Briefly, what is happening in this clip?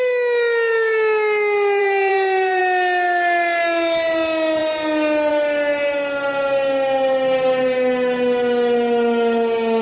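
American Signal T-128 rotating electromechanical siren sounding a steady full-alert tone, its loudness swelling and dipping slightly as the head turns.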